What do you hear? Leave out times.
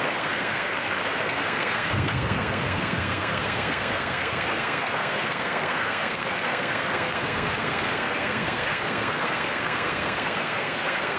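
Hail and heavy rain pelting the ground in a dense, steady hiss.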